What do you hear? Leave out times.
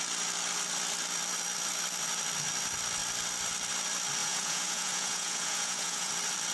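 Corded power drill with a long 12 mm masonry bit running steadily as it bores into rock, with a constant high whine.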